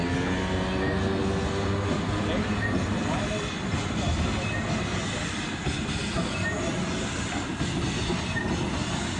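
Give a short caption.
Rack-railway train on the Monte Generoso line running on the rack.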